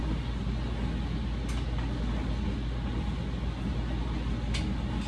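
Steady low hum of kitchen appliances running, a microwave oven heating butter and a dishwasher, with a few faint short high clicks.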